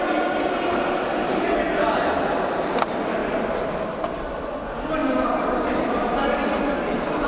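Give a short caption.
Many overlapping, indistinct voices of players and people at the courtside talking in a large, echoing sports hall, with a couple of sharp knocks.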